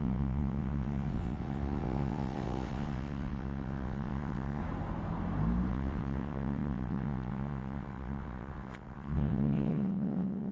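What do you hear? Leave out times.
Geiger-tuned Chevrolet Corvette C6 V8 running loud as it pulls away and accelerates, the engine note rising and falling with the throttle.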